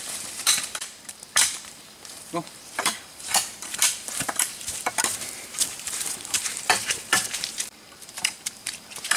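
Footsteps along a forest path, heard as a string of sharp cracks and crackles of dry twigs and leaf litter, roughly two a second and uneven in loudness.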